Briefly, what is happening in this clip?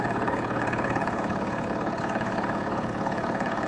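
Scroll saw running.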